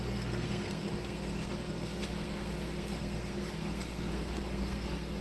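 Steady low hum, with the soft sounds of a chef's knife slicing through raw chicken breast on a plastic cutting board and a few light taps near the end.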